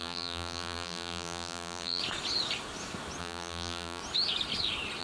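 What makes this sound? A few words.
bird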